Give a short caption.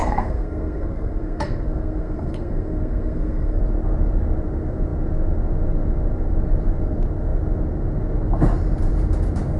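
Inside a moving bus: a steady low rumble of the drivetrain and road, with frequent short rattles and clicks from the body and fittings.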